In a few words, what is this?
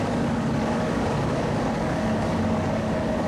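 train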